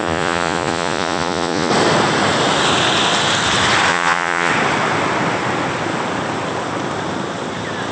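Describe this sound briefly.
Sea surf breaking and washing up over a pebble shore, a steady rushing hiss that swells several times as each wave comes in and washes up.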